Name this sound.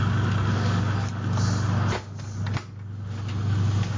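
motor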